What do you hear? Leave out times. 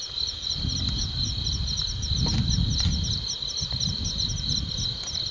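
A steady night chorus of crickets.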